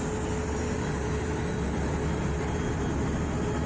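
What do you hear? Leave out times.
TEM7A shunting diesel locomotives working under power as they pass close by pulling a train of gondola wagons: a loud, steady diesel drone with the wheels rolling on the rails.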